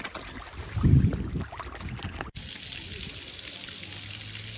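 Water pouring over a small concrete weir into a pond, a steady splashing wash that starts abruptly about halfway through. Before it, a brief low rumble about a second in.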